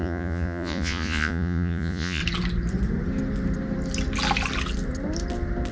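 Bundle of hair extensions swished and dipped in soapy water in a shampoo bowl: splashing and dripping in short bouts, about a second in, near the middle and near the end.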